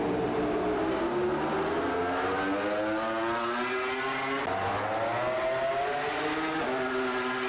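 Ducati Desmosedici GP21 MotoGP V4 engine running at race speed: its pitch falls, then climbs as the bike accelerates, with abrupt jumps in pitch twice in the second half.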